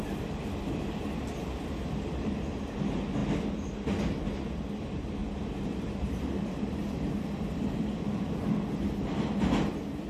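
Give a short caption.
Inside an 81-726.1 "Baltiets" metro car running between stations through a tunnel: the steady rumble of wheels and running gear, with a constant low hum and a few sharp knocks from the track.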